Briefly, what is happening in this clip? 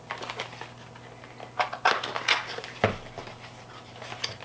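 Packaging rustling and small clicks and knocks as a small accessory box is opened and its plastic and metal mount is handled on a wooden table, in irregular clusters, with a faint steady low hum underneath.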